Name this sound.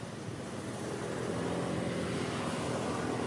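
vehicle engine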